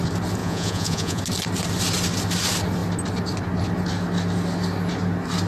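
Rustling and handling of packaging as a small wooden speaker is pulled out of its white protective wrapping, with two sharp clicks about one and a half seconds in. A steady low hum runs underneath.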